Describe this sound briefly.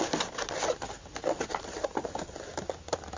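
Cardboard and plastic toy-train packaging being handled and crinkled as the engine is worked free of its box: irregular small rustles, crackles and clicks.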